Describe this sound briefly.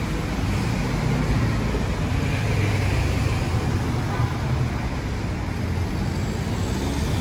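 Street traffic: car engines running and pulling away, with pitch rising and falling, over a steady road noise.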